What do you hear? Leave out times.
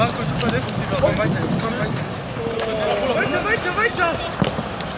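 Footballers' shouts and calls carrying across an outdoor pitch, faint and scattered.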